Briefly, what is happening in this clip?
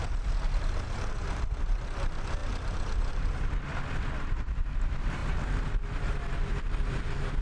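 Tractor engines running, a steady low rumble.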